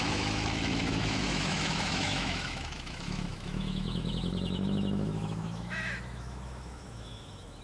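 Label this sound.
car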